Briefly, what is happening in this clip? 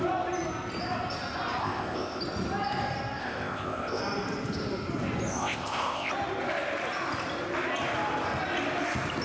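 Live sound of a basketball game in a gym: the ball bouncing on the wooden court, with players and spectators calling out throughout.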